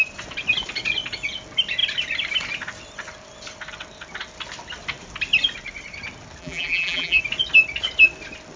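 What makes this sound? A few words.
bulbul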